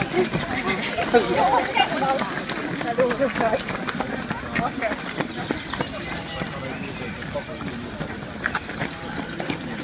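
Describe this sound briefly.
Many runners' footsteps on a gravel path.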